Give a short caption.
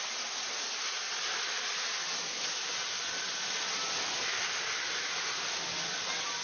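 Steam hissing steadily as it escapes around the cylinders and driving wheels of a MÁV Class 424 steam locomotive, with no exhaust beats.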